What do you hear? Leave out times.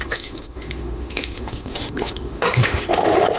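A person biting into and chewing a giant gummy bear close to the microphone.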